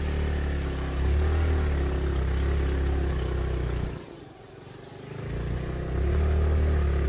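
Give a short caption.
Motorbike engine ticking over with a pulsing beat.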